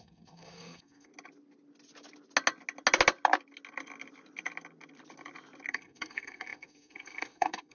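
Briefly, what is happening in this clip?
Metal parts and hand tools clinking and knocking against each other in scattered taps.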